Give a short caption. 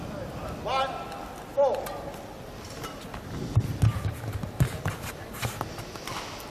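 Badminton rally: a racket strikes a shuttlecock several times.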